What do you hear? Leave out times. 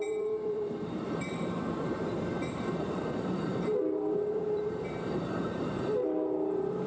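Amtrak Pacific Surfliner passenger train passing close by: a long blast of its multi-tone air horn.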